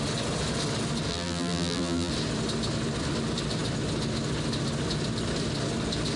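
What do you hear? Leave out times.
Tractor engine running steadily with a constant low hum while driving a mounted fertilizer spreader at work, along with a steady high hiss from the running spreader.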